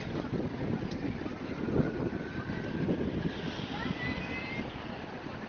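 Wind rumbling and buffeting on the microphone in an open stadium, with faint crowd voices in the background.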